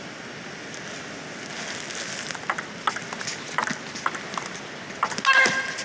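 Table tennis ball clicking off the rackets and the table in a short rally of sharp, separate hits about every half second, over a faint hall murmur. A brief loud squeak comes near the end.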